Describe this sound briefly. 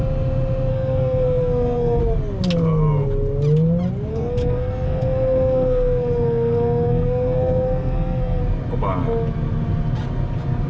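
Wheel loader running with a steady high whine over a low engine drone.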